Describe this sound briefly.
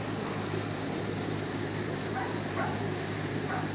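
Dogs barking intermittently from other kennels.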